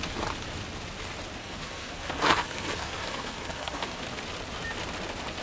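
Steady hiss of thunderstorm wind and rain, with one brief louder rush about two seconds in.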